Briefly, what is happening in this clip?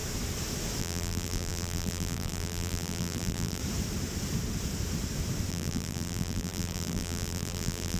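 Steady rushing of wind and water, heaviest in the low end, with a constant high hiss above it.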